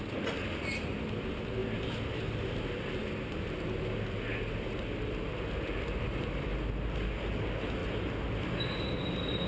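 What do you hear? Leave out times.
City street traffic and a steady low rumble of wind and jostling on a chest-mounted action camera while jogging.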